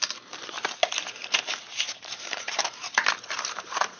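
Thin plastic wrapping and a foil blind bag crinkling and crackling in irregular bursts as a small toy figure is unwrapped by hand.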